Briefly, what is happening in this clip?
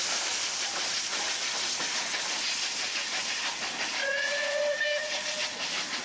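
Southern Railway Battle of Britain class 4-6-2 No. 34067 Tangmere, a three-cylinder steam locomotive, passing close by with a steady hiss of steam.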